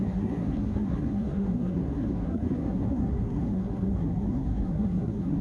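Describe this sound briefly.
Dodge Ram SRT-10's 8.3-litre Viper V10 engine idling steadily, loud and even.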